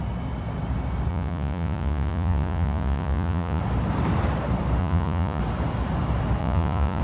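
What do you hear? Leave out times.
BNSF diesel-led freight train approaching on a curve.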